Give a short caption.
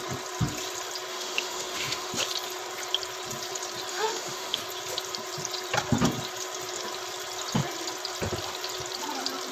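Breaded cabbage rolls shallow-frying in hot oil: a steady sizzle with scattered crackles and pops.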